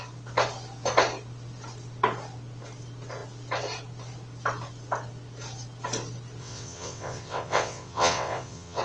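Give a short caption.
Kitchen clatter: irregular knocks, clicks and clinks of utensils and kitchenware being handled on a counter.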